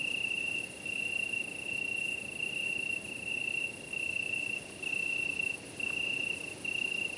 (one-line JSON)
{"title": "La Molière, Saint-Jean-du-Gard, France - Quiet Night in the Cevennes National Park - part 2", "date": "2020-07-16 01:00:00", "description": "Quiet night and crickets at Saint Jean du Gard in the Cevennes National Park.\nSet Up: Tascam DR100MK3/ Lom Usi Pro mics in ORTF.", "latitude": "44.12", "longitude": "3.88", "altitude": "325", "timezone": "Europe/Paris"}